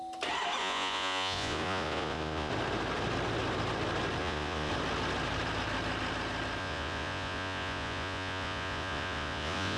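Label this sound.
truck engine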